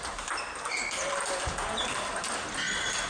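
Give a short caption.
Table tennis balls pinging on tables and clicking off bats from many tables at once in a sports hall, in an irregular patter of short, clear knocks, over a murmur of voices.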